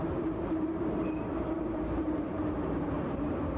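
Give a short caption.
Metro train running, heard from inside the carriage: a loud, steady rumble of wheels and running gear.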